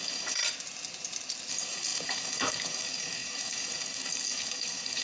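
Apple fritters sizzling steadily as they deep-fry in a pot of hot oil. A sharp knock sounds about half a second in, and a fainter one a couple of seconds later.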